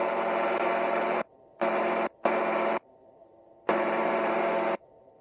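Gyroplane engine and wind noise heard through the headset intercom, cutting in loudly and dropping out abruptly four times as the intercom opens and closes. Between the bursts the running engine is a faint steady hum.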